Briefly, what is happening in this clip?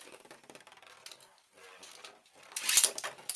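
Beyblade spinning tops whirring and clashing in a plastic stadium: sharp clacks as they strike each other and the stadium wall.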